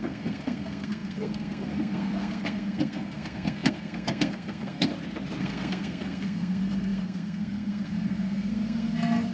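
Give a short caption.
A 4x4's engine running at low revs, heard from inside the cab as it crawls over rock, its note rising and falling slowly as the throttle is worked.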